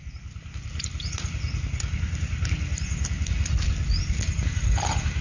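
Light handling sounds as fresh red chilies are picked out of a plate of water: faint scattered clicks and drips over a low wind rumble on the microphone, with a few short high chirps. A louder low thump comes near the end.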